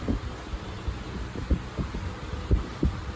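A pug making several short, low, muffled woofs when told to bark on command, the loudest about two and a half seconds in.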